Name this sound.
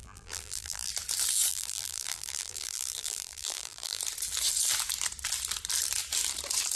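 booster pack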